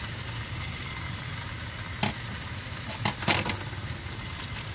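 Steady low rumble of storm-strength wind and a spinning propeller, likely wind turbine blades, heard through the tent walls. A few short clacks of metal tongs and chopsticks on a frying pan come through it, about two and three and a half seconds in.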